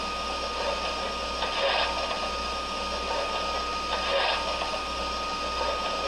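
MTH O scale steam locomotive's onboard sound system playing its standing-still sounds: a steady hiss with a faint steady tone, broken by a short puff of hiss about every two and a half seconds.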